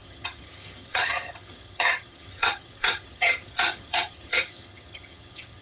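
Metal spoons clinking against plates, about ten irregular clinks that stop after about four and a half seconds.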